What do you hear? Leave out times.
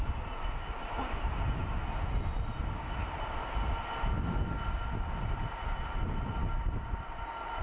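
A diesel freight locomotive hauling a long train of coal hopper wagons past at low speed.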